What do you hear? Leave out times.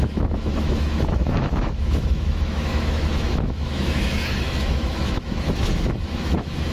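Wind buffeting the microphone over the steady low drone of a moving vehicle's engine.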